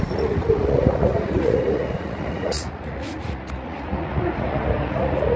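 Long Island Rail Road M7 electric train moving away down the track, a low steady rumble, with a sharp click about halfway through.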